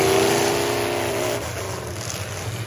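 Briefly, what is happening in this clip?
Engines of several demolition derby pickup trucks running and revving hard, their pitch rising and falling again and again over a steady low drone, with a few sharp knocks.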